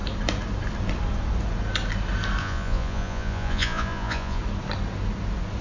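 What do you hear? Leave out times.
Close-up mouth sounds of eating an ice cream bar: scattered bites and wet mouth clicks, heard as sharp separate ticks. Under them runs a steady low hum.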